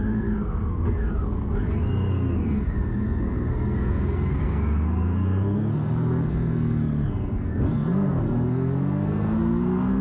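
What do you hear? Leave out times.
Triumph Daytona 675R's three-cylinder engine heard from a camera mounted on the bike.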